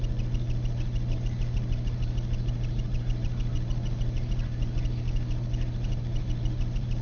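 A steady low electrical hum with a rapid, even ticking about seven times a second over it.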